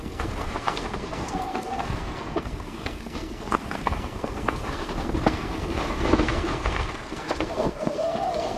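Electric mountain bike ridden fast over a dirt forest trail: tyres rolling over loose dirt with constant rumble and the bike rattling and knocking over bumps. A wavering motor whine rises and falls about one and a half seconds in and again near the end.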